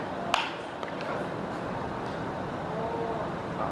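Baseball bat striking a pitched ball: a single sharp crack about half a second in, the contact that puts the ball in play as a grounder to third base.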